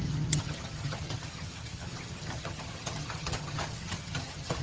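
Scattered crackles, pops and clicks from a wood cooking fire being tended and fed with sticks, with one sharp pop just under half a second in. A low steady hum stops about half a second in.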